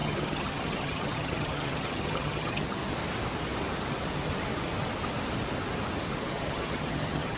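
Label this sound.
insects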